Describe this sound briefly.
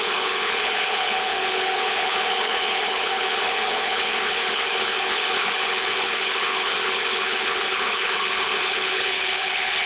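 MillStep PA1050 CNC engraving machine at work: its high-frequency spindle runs with a steady high whine while a 60° engraving bit cuts lines into the workpiece, with a continuous cutting noise.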